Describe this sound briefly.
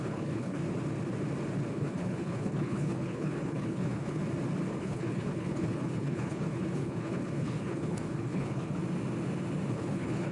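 Boeing 747-400 airliner's cabin noise in flight, heard from a window seat over the wing: an even, deep rush of airflow and turbofan engine drone that holds steady throughout.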